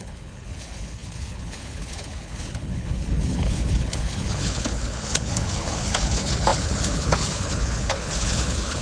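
Tornado winds heard from inside a vehicle cabin: a low rushing roar that builds from about two and a half seconds in and stays strong, with scattered sharp ticks against the vehicle.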